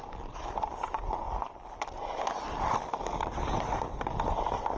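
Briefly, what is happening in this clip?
Ice skate blades scraping and carving on outdoor rink ice, with the sharp clacks of hockey sticks on a puck scattered throughout. A heavy low rumble of moving air on the microphone runs under it.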